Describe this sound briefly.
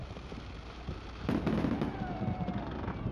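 Fireworks display.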